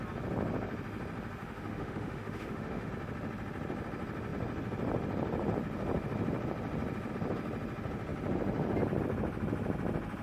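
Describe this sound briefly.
Steady engine drone of running machinery, with a faint high whine over it and a couple of light clicks.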